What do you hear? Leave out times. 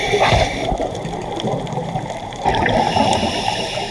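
Muffled underwater sound through a camera housing.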